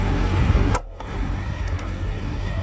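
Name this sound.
truck engine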